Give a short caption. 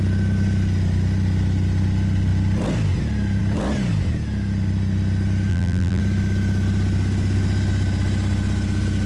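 Triumph Bonneville parallel-twin engine idling steadily through its chrome exhaust.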